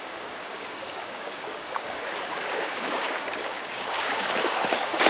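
River water running over the shallows, a steady rush that grows louder about halfway through.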